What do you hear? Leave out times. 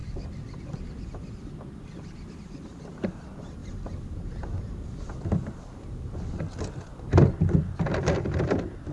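Knocks, rubbing and clicks of a kayak angler reeling in a small bass: a baitcasting reel being cranked and gear bumping the plastic hull of a Pelican Catch 100 sit-on-top kayak.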